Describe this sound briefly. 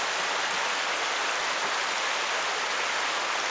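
Steady rushing water, an even hiss without rhythm.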